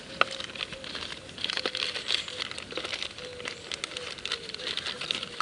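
Thin plastic crinkling and crackling irregularly as gloved hands handle a plastic sample bag, with disposable plastic gloves rustling against it.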